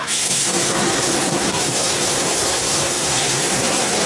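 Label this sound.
shower head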